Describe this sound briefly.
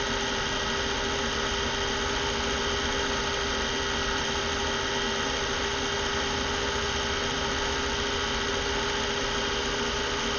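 Film projector running: a steady hum with a few fixed tones over an even hiss.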